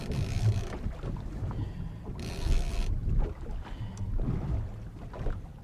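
Wind buffeting the microphone over the low wash of sea around a small fishing boat, with two short gusts of hiss near the start and in the middle.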